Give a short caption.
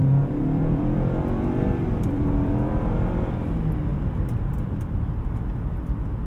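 A 2024 Nissan Altima's 2.5-litre four-cylinder engine, driving through its CVT, pulling away from a stop under acceleration, heard from inside the cabin.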